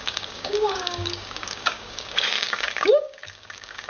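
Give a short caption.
Accras fritters deep-frying in about a centimetre of very hot oil, the oil sizzling and crackling steadily with many small pops.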